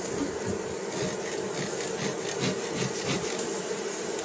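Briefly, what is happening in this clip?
Honeybees humming steadily over an open hive, the sound of a colony the beekeeper believes has lost its queen and has a laying worker.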